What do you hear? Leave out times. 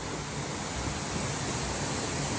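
Steady roar of a muddy flood torrent, a river in spate rushing past.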